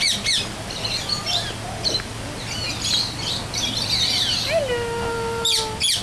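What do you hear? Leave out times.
Several aviary birds calling.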